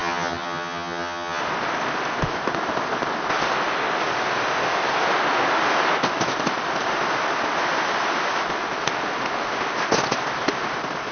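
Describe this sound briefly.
Rain falling steadily on a tent, a continuous hiss with scattered sharp clicks and crackles that change in level from shot to shot.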